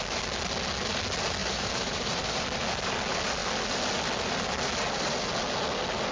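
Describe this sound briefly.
Freight cars of a passing train, tank cars and boxcars, rolling by close at hand: a loud, steady noise of steel wheels on the rails.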